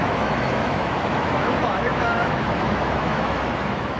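Steady, loud traffic noise from road vehicles, with faint voices under it.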